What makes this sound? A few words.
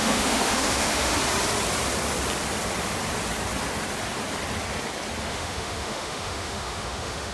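rushing water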